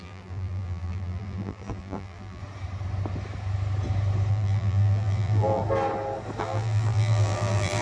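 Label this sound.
passenger train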